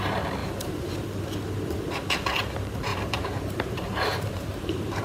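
Marker pen drawn slowly over paper, a faint irregular scratching in short strokes as it traces an outline.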